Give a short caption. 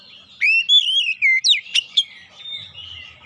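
Oriental magpie-robin (kacer) singing.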